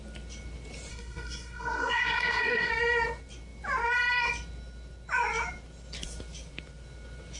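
Domestic cat meowing three times: a long drawn-out meow, a shorter one, then a brief clipped call.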